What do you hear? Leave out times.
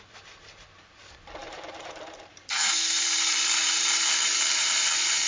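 Short bursts of power-tool noise that start and stop abruptly, with clicks and handling knocks between them.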